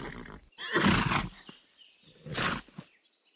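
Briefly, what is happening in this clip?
A horse calling in five short bursts, with faint bird chirps in the gaps between them.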